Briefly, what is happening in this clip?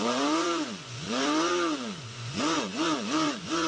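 3D-printed inline-four compressed-air engine running on shop air, with a steady hiss of escaping air.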